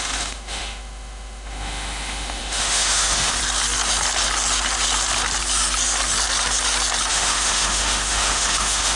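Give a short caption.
i-Cybie robot dog's leg motors and gears whirring and rattling as it walks.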